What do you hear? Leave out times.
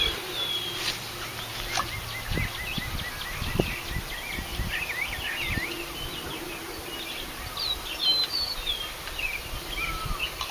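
Several birds chirping and singing in short rising and falling notes throughout, with scattered light clicks and knocks of PVC pipe fittings and a can being handled.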